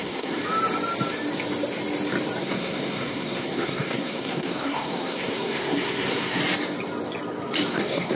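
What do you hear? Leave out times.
Bathroom sink tap running steadily into the basin while the chrome faucet is scrubbed with a sponge and brush.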